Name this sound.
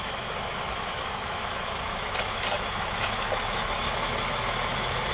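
diesel engine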